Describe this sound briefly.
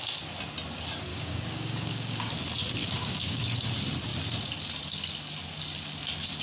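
Grated-potato pakora batter deep-frying in hot oil in a karahi: a steady sizzling of bubbling oil that swells louder a few times.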